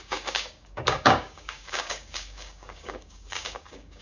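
Packing tape and plastic wrapping on a small parcel being pulled and torn open by hand: a run of crackling, rustling strokes, loudest about a second in.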